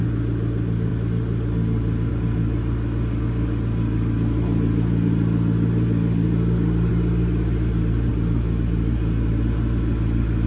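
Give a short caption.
McLaren MP4-12C's twin-turbo V8 idling steadily.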